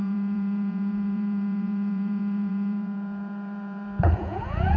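DJI Air 3 quadcopter's propellers hovering: a steady buzzing hum. About three and a half seconds in it changes suddenly to a louder, rougher whine that rises in pitch.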